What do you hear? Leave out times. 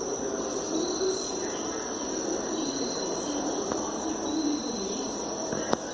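Steady high-pitched insect trill.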